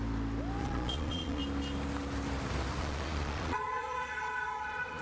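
Road traffic with a low steady drone from a passing vehicle, then a car horn sounds one long honk about three and a half seconds in, held for nearly two seconds.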